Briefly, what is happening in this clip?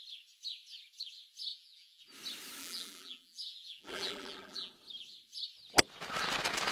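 Small birds chirping over and over in short falling notes.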